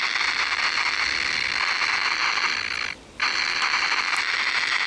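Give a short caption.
Vega RP-240 portable radio's loudspeaker giving a hiss of static with no station. The hiss cuts out abruptly and comes back several times as the push-button switches are worked, with a couple of sharp clicks while it is off.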